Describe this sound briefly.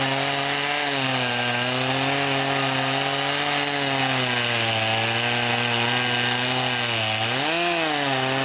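Stihl chainsaw on a Logosol chainsaw mill running at full throttle, ripping lengthwise through a maple log.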